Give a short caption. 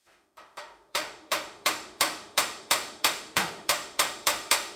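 Small hammer striking a steel bar braced against the edge of an old car's sheet-metal body panel to drive it into place. Two light taps come first.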